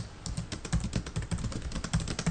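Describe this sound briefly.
Typing on a computer keyboard: a fast, continuous run of key clicks with a few short pauses.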